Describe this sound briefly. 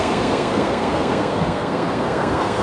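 Steady wash of ocean surf on the beach, with wind noise on the microphone.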